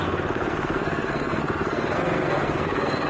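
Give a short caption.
Motorcycle engine running under way, heard through a lavalier microphone fixed on the rider's helmet, with steady wind and road noise.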